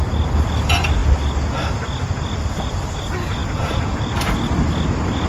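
A cricket chirping steadily, short even chirps about three a second, with a couple of light knocks in between.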